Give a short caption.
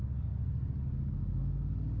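Car engine and road noise: a steady low drone from a car driving slowly.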